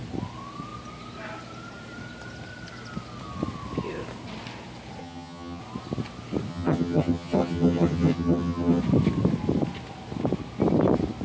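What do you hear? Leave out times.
A siren in a slow wail.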